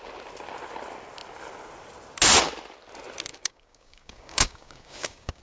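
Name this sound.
shotgun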